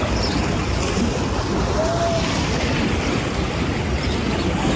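Lake water lapping at the shore: a steady, even wash of noise.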